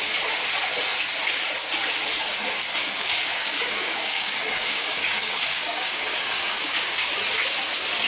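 A shower of water drops falling from a rock overhang onto wet rock: a steady hiss of falling water with many small splashes.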